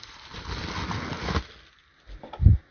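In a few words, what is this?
bubble wrap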